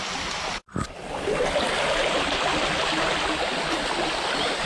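Shallow creek water running steadily over rocks in a riffle, with a brief drop-out just before a second in.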